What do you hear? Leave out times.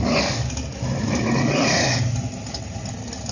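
Drag-race car engines.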